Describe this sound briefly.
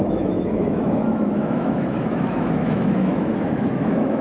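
Nemesis, an inverted steel roller coaster, with its train roaring around the track in a steady, loud rumble.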